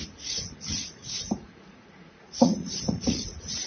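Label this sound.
grinding stone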